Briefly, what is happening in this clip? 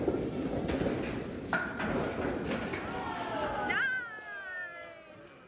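Busy bowling-alley din: voices and children's high calls over balls rolling down the lanes and the knocks of balls and pins.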